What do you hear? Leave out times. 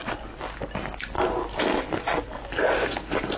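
Close-miked eating sounds: slurping and chewing with sharp mouth smacks and clicks, coming in irregular bursts, and chopsticks now and then clinking against the ceramic bowl.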